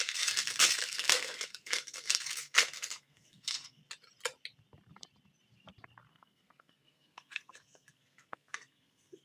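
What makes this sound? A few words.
candy wrapper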